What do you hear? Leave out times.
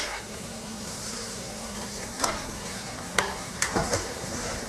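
An oven being opened and a cake pan taken out on its metal rack: several scattered sharp clicks and knocks from the door, rack and pan, over a steady low hum.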